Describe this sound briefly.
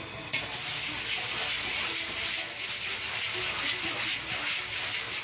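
Popcorn kernels sizzling and crackling in hot oil in a large steel kettle-corn kettle, stirred with a wooden paddle, before they begin to pop.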